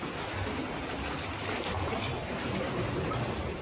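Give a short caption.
Sea swell surging and sloshing against the rock walls inside a sea cave, the water noise swelling and fading so that the cave seems to breathe.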